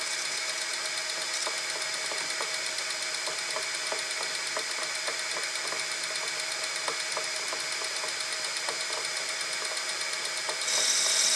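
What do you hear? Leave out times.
Metal lathe running and turning a mild steel bar, a steady machine whine with a fine rattle of the gearing.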